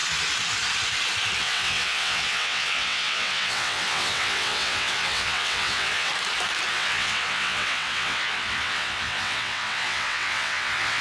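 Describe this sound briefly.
A quick run of sharp clicks as plastic HO scale shipping containers are set onto a model well car.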